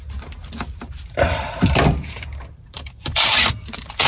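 Rubbing and scraping as tool fittings and hoses are handled and worked onto the end of a copper refrigerant line, with a short, loud burst of noise about three and a half seconds in.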